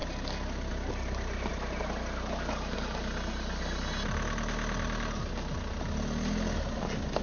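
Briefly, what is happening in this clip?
SsangYong Rexton Sports Khan pickup's diesel engine pulling slowly up a rocky off-road track, its revs rising and falling.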